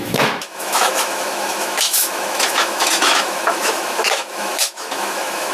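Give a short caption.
Hardwood boards of walnut and oak knocking and clattering as they are pulled from a lumber rack and laid on a workbench. There are scattered sharp knocks.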